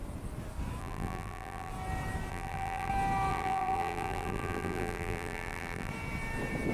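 Electric motor and propeller of an Eachine & ATOMRC Seal Wing G1500 RC glider in flight, heard from the ground: a whine of several pitches that climbs slowly, is loudest about three and a half seconds in, then eases off. A low rumble of wind on the microphone runs underneath.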